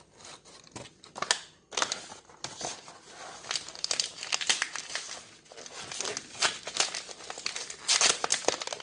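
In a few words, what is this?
paper bag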